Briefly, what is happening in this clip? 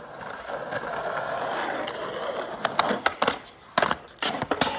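Skateboard wheels rolling over asphalt, broken by many sharp clacks of the board popping and slapping the pavement as tricks are tried and bailed.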